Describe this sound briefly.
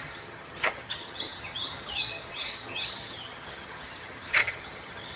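Four sharp knocks of hard plastic toys being dropped into a plastic basket. A bird sings in the background.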